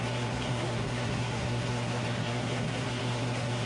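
Steady low electrical hum and room tone, with a few faint, light ticks from handling the metal probe of an ultrasonic hardness tester and its screw-on foot.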